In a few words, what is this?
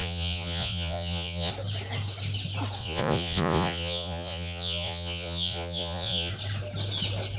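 outdoor ambience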